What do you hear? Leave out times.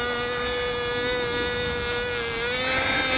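Radio-controlled model airplane's motor droning steadily in flight.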